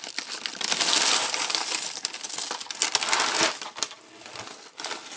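Plastic cereal bag liner crinkling and rustling as a hand works through it, with dry flakes shifting inside. A dense crackle for the first few seconds, then quieter scattered crackles.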